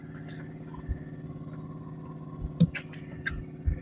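A small engine running steadily, a low even drone. A few sharp clicks and knocks come over it about two and a half seconds in.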